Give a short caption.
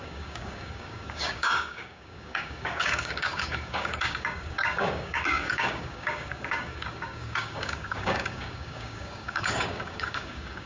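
3/8-inch drive ratchet turning a 14 mm socket on a flexplate bolt, its pawl clicking in quick runs as the handle is swung back, with sharp clinks of steel tools against the flexplate at irregular intervals.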